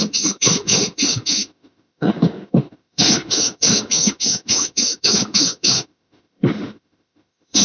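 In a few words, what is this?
spray paint can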